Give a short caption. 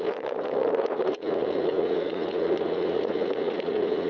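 Steady rushing wind and tyre noise on a bicycle-mounted camera's microphone while riding on a paved road, with a few faint clicks.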